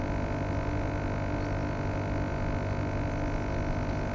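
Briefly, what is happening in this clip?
Steady hum made of several fixed tones.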